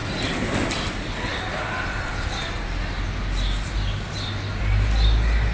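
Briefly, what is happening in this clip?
Pigeons bathing in a shallow metal pan of water, splashing and flapping their wings.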